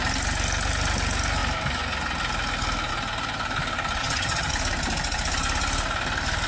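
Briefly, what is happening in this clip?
Diesel engines of a JCB backhoe loader and farm tractors running, the level rising and falling as the machines work.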